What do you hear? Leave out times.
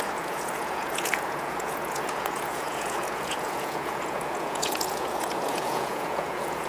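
A steady hiss of room noise, with a few faint, scattered clicks and squelches from hands mixing and eating biryani rice off banana leaves.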